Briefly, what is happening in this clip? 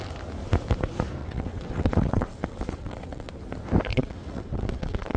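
Dense, irregular clicks and crackles of handling noise and rustling on a handheld phone's microphone as it is carried along, with a few brief snatches of voices.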